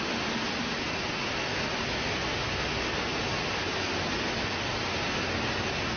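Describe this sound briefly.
Steady machinery noise of an ice pop filling, sealing and pasteurization line: a constant hiss with hum under it and a faint high whine running through.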